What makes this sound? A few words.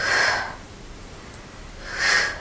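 breathing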